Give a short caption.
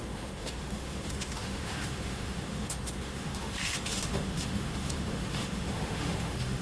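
A plastic fork scraping and clicking in a styrofoam takeout box, with close-up chewing, over a steady low hum.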